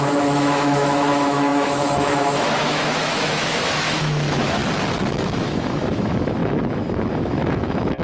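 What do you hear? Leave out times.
Twin turboprop engines of an E-2D Hawkeye running at high power on a carrier flight deck: a loud, steady propeller drone made of a stack of even tones.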